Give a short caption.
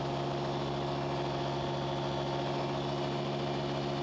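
An engine running at a constant speed, a loud, steady drone whose pitch does not change.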